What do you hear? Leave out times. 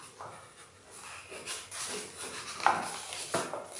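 Paper rustling and crinkling in irregular short strokes as a folded paper box is handled and its flaps are pressed and tucked in.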